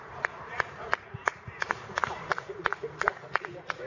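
A few people clapping hands, scattered claps out of step, about three or four a second, over faint voices.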